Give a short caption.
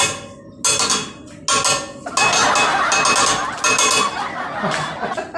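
Steel pipes clanking against each other at the vise.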